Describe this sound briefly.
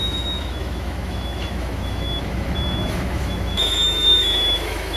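Komatsu forklift running, a low hum from its power unit under repeated short, high warning beeps.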